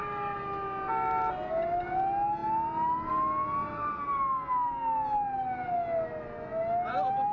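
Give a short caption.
Fire engine sirens on an emergency run: a two-tone hi-lo siren alternating between two pitches, over a held tone that slowly slides down in pitch.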